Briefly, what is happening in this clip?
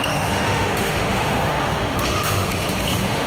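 Badminton racquets striking a shuttlecock in a fast doubles rally: a string of short, sharp hits at irregular intervals.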